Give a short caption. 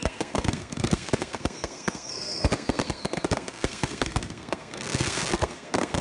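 Aerial fireworks barrage: a dense, rapid stream of bangs and crackle from shells bursting overhead.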